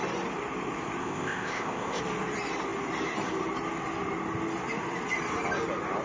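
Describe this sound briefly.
TCM forklift's engine running steadily as the forklift carries a large log across the yard, a continuous mechanical drone with a faint hum that drifts slightly in pitch.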